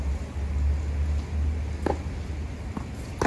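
Tennis balls struck by rackets in a baseline rally: sharp, hollow pops from the strings, about two seconds apart, with a fainter bounce between them. The last hit, close by, is the loudest. A steady low rumble sits underneath.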